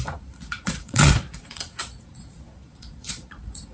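Sticky tape pulled and torn from a desk tape dispenser, with one sharp tear or knock about a second in, then a few faint taps and rustles of hands pressing the tape onto a paper pattern.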